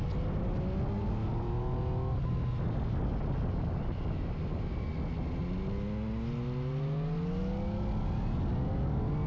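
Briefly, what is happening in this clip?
Yamaha MT-09 SP's inline-three engine running under way.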